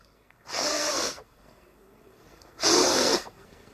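Two strong puffs of breath, each lasting well under a second and about two seconds apart, blown between two hanging strips of paper held up at the mouth: a Bernoulli's-principle demonstration.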